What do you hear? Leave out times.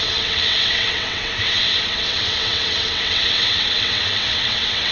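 Honda TRX400EX quad's single-cylinder four-stroke engine running at a steady cruise, heard from the rider's helmet with a strong rush of hiss over it. The note dips briefly a few times.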